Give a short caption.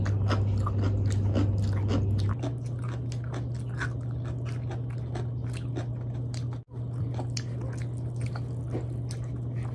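Close-up chewing and biting sounds of a person eating rice and fried vegetables, with many small wet mouth clicks and crunches. A steady low electrical hum runs underneath.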